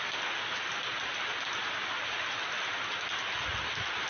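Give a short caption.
Steady rain falling on a paved terrace and potted plants, with scattered sharper drops ticking.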